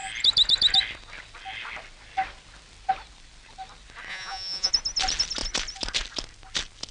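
Birds chirping: quick rising chirps about half a second in, over a faint short note repeating about every two-thirds of a second. In the second half comes a high thin whistle with a run of sharp clicks.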